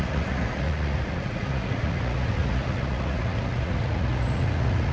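A low, steady engine hum that grows louder about three and a half seconds in.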